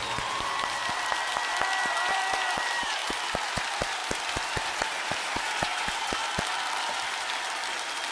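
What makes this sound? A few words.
applause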